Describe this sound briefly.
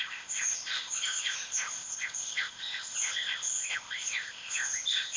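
Several songbirds singing and chirping.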